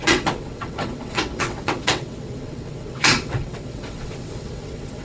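Handling on a padded chiropractic table as hands work over a patient's back: a scatter of light clicks and taps, with one sharper click just before three and a half seconds in, over a faint room hum.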